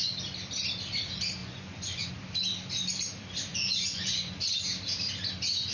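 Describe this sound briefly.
A crowd of budgerigars chattering and squawking in many quick overlapping calls, with a steady low hum underneath.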